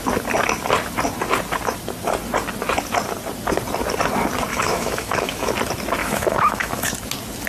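A person chewing pizza close to a clip-on microphone: a quick, uneven run of crackly clicks and mouth smacks, then a bite into the slice near the end.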